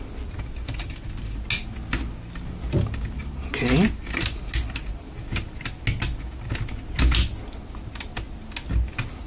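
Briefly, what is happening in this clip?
Plastic parts of a laser printer fuser's end cover and gear assembly clicking and knocking as they are handled and fitted together: scattered sharp clicks at irregular intervals.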